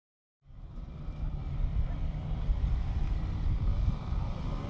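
After a moment of silence, outdoor sound fades in: off-road motorcycle engines running, with wind rumbling on the microphone. Near the end an engine revs, its pitch rising and falling.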